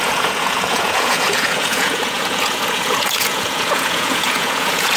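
Shallow creek water trickling and running steadily. A brief sharper sound comes about three seconds in.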